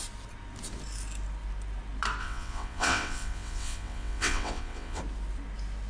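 Light clicks and taps of watchmaking tools against small metal parts of a watch movement. Three sharper clicks come near the middle, the second the loudest, with a few fainter taps around them.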